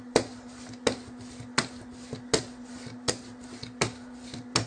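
Hand brayer rolled over and over across glossy photo paper in a lift-and-roll motion, a sharp tap about every three quarters of a second as it comes down on the paper, with fainter clicks between.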